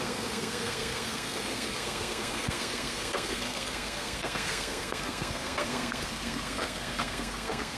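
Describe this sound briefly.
Z scale model train running on the layout.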